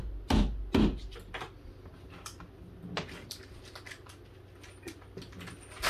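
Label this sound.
hammer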